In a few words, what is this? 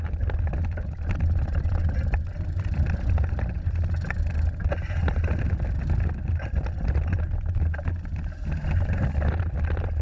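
ATV engine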